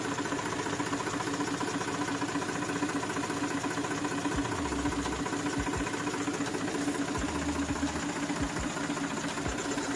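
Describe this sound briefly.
Torpedo Deutz 45 06 tractor's air-cooled Deutz diesel engine idling steadily just after starting. It drives the hydraulic pump, which is pushing oil out of an opened line into a bucket.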